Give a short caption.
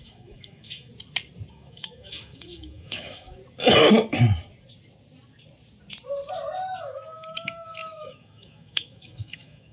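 Kitten chewing dry kibble, with small crunches and clicks of food against a plastic dish.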